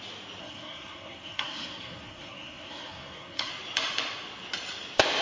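Steel plates and serving vessels clinking and knocking against each other and the table a handful of times as food is served, the sharpest knock near the end.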